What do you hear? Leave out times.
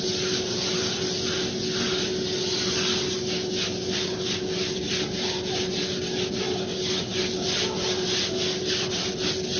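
A hand scrubbing a smooth glass-ceramic electric cooktop with cream cleaner, in quick, repeated back-and-forth rubbing strokes over a steady faint hum.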